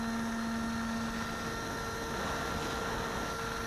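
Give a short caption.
Sky Surfer RC glider in flight, heard from a camera on the plane: wind rushing over the camera's microphone with the steady hum of its electric motor and propeller.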